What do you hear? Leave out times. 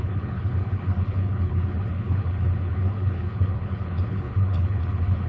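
Steady low mechanical hum with a few light clicks of handling.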